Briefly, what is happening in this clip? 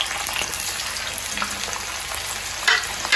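Prawn spring rolls deep-frying in hot oil over medium heat: a steady sizzling crackle.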